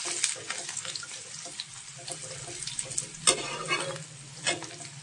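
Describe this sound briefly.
Chopped vegetables frying in oil in a metal kadhai, a steady sizzle, while a flat metal spatula stirs and scrapes them across the pan in several short strokes.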